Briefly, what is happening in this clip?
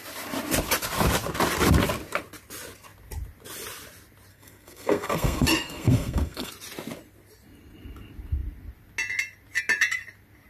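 Painted steel tire-changer parts clinking and knocking against each other as they are handled, with the rustle and scrape of packing paper and cardboard as wrapped tubes are pulled from the box.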